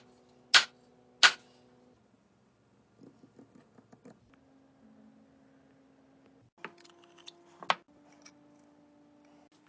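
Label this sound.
hand saw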